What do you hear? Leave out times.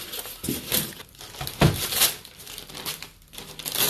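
A clear plastic bag crinkling and rustling loudly as it is pulled off a projector, with foam packing caps being removed.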